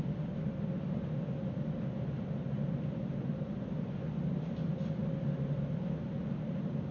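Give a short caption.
Steady low drone of the ship's machinery and ventilation.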